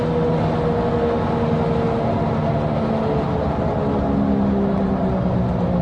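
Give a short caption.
1975 Ford Bronco's engine running under way, heard from inside the cab.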